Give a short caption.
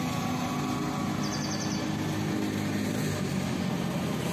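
Motor vehicles passing on the road.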